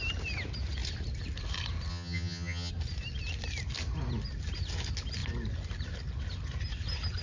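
Outdoor ambience: small birds chirping now and then over a steady low rumble, with a few sharp clicks, the loudest about three and a half seconds in.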